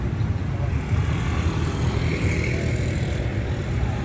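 Steady low rumble of motorbike traffic, with a motorbike riding past close by.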